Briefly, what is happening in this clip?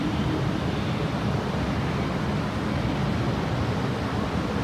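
MTR M-train rolling slowly through the station behind the platform screen doors at 22 km/h or less, held down by a speed restriction over a cracked rail: a steady low rumble.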